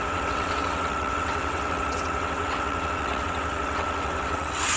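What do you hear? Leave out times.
An engine running steadily at a constant speed throughout.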